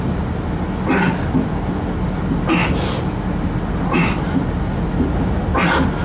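A weightlifter's short, forceful exhales, one with each rep of an overhead log press, coming about every one and a half seconds, five in all.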